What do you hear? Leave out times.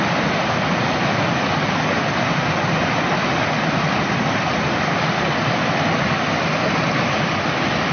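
Mountain torrent rushing over a small boulder cascade.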